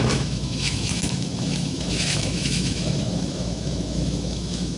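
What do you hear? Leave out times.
Close-up hands handling hair during styling: soft rustling of hair with a few scattered light clicks and taps.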